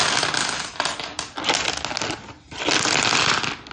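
Wooden Jenga blocks poured out of their box, clattering onto a hardwood floor in three rushes with short gaps between.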